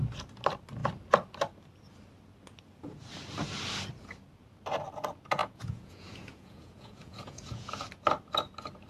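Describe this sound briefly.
Small screwdriver backing screws out of a 2012 MacBook Pro's aluminium bottom case: bursts of fast little clicks and scraping, metal on metal.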